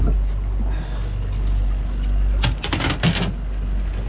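Boat engine running steadily under wind on the microphone while a hooked salmon is reeled in, with a quick run of sharp clicks about three seconds in.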